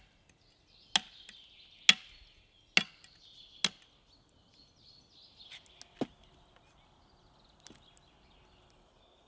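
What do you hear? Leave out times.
A hand-forged axe chopping a raw beef bone lengthwise to split it open for the marrow.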